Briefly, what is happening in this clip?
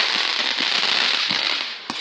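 Consumer aerial fireworks going off in quick succession: a dense run of pops and crackles from bursting shots.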